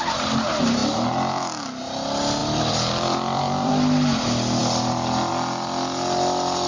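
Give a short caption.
2017 Corvette Stingray's 6.2-litre LT1 V8 revving hard as the rear tyres spin and squeal through burnout donuts.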